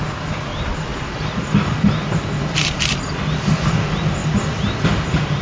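A low steady hum from the approaching 413/455-series electric train, with small birds chirping over it. Two short, sharp hissing bursts come about two and a half seconds in.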